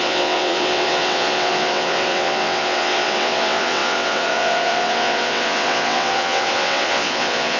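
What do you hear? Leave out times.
Honda Hornet 900's inline-four engine, heard on board at speed, accelerating hard through the gears with its pitch climbing in repeated steps.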